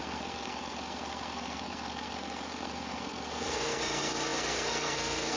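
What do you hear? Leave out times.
A steady engine-like hum.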